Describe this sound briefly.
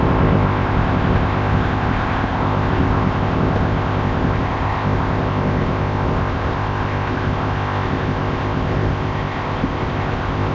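Steady, deep rumble of tyre and road noise with engine hum from a car driving at expressway speed through a road tunnel.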